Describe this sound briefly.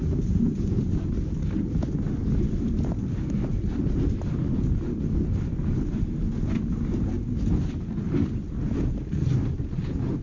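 Loud rumbling buffeting on the camera microphone, like wind noise, from a camera carried while walking, with scattered light crunching footsteps on the packed snow floor.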